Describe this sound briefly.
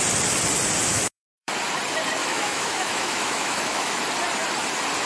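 Muddy floodwater torrent rushing, a steady noise of fast-flowing water.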